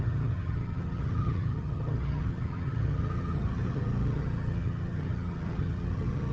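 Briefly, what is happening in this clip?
ATV engine running steadily at low trail speed.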